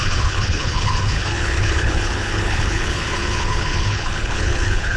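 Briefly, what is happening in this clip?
Go-kart engine running under throttle, heard from the driver's seat with heavy wind rumble on the microphone; the engine note climbs slowly as the kart gathers speed on the straights.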